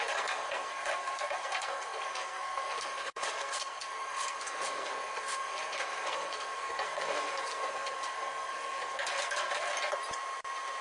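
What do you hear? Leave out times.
Steel plates and clamps being fitted and set on a bucket's pin mount.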